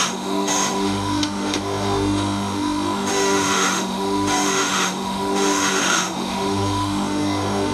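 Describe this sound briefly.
Bench grinder running with a steady motor hum while an end mill's end cutting edges are ground on its wheel.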